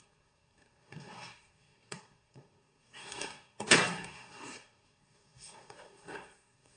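A clear acrylic quilting ruler and fabric block being slid and repositioned by hand on a cutting mat: a series of short scraping and rustling sounds with a couple of small taps, the loudest starting sharply about four seconds in.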